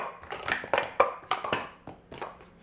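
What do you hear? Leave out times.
Plastic Speed Stacks sport-stacking cups clattering as they are rapidly upstacked and downstacked on a mat, in quick runs of clacks broken by short pauses.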